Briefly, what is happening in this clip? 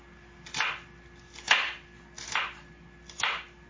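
Kitchen knife slicing a red onion into thin julienne strips on a wooden cutting board.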